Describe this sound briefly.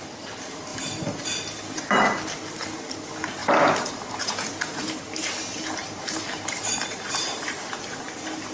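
Clinks of a dish on a hard tabletop as baby macaques handle jackfruit beside a plate.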